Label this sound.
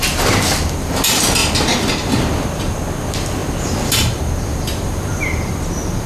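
bird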